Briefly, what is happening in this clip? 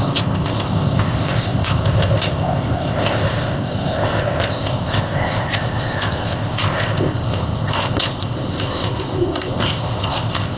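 Irregular sharp metallic clicks and taps from hands and tools working parts on a Kubota diesel engine's fuel injection pump.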